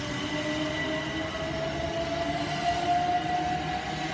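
Southern Class 377 Electrostar electric multiple unit pulling away from the platform, its traction motors whining in a slowly rising pitch as it gathers speed over the rumble of the wheels.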